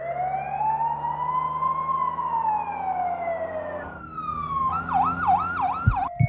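Ambulance siren: a slow wail that rises and then falls for the first few seconds, switching a little after halfway to a fast yelp of about three sweeps a second, then breaking into short clipped tone blips with a few low thumps near the end.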